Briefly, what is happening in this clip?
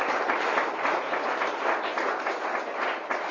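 Audience applauding.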